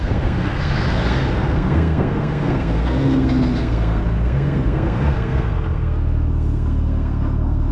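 Snowmobile running along a trail, its engine and track noise loud and rough; about five and a half seconds in it settles into a steadier low drone.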